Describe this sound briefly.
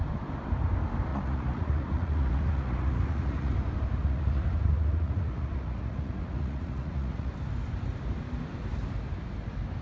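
Road traffic on a busy city street.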